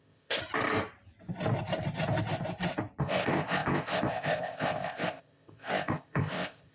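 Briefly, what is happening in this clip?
Zucchini being grated by hand on a metal grater.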